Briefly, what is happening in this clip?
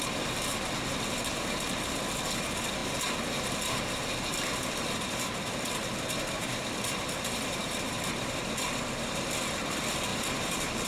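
Rotary can-filling machine running with a steady mechanical noise. Frequent sharp clinks come from metal cans knocking against each other and the rails as they feed along the conveyor.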